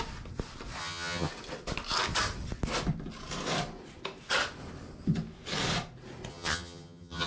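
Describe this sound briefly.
A flat plastic spreader scraping and smoothing wet white paste over a wall and a board, in many short, irregular strokes.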